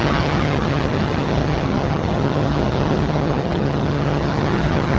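Steady rush of surf breaking along the beach, with wind buffeting the microphone.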